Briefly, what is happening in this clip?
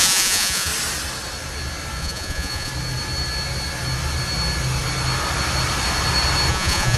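Cab noise of the Union Pacific Big Boy No. 4014, a 4-8-8-4 articulated steam locomotive, moving off slowly.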